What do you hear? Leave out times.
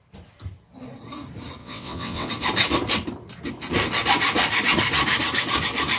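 Junior hacksaw cutting through thin aluminium tubing in quick back-and-forth strokes.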